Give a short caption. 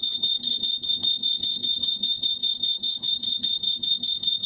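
Gas leakage detector's alarm siren sounding.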